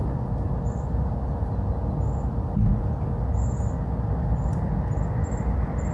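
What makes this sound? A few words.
click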